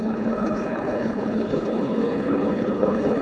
Sound effects > Vehicles
tram sounds emmanuel 10
23, line